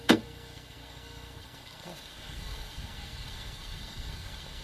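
Jeep Gladiator pickup tailgate latch released by its handle: one sharp click under half a second in, with a few lighter clicks just before it, followed by a low, steady rumble.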